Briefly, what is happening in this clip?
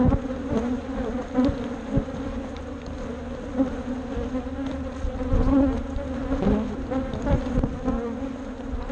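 Honey bees buzzing around open hives: a steady hum that swells and fades as bees fly close. Scattered short knocks are heard throughout.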